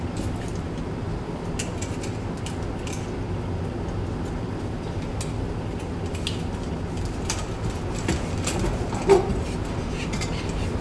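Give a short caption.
Scattered light metallic clicks and clinks of cables and fittings being handled against a metal outlet box, over a steady low hum.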